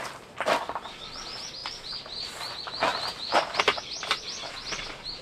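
A small bird singing a quick trill of repeated high chirps, about five a second, lasting some four seconds. A few sharp knocks and rustles of handled gear sound over it.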